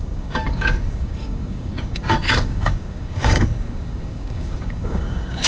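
Steel drawbar clanking and knocking against a tractor's lower link arms as it is fitted by hand: half a dozen sharp metal knocks, the loudest about three and a half seconds in, over a steady low rumble.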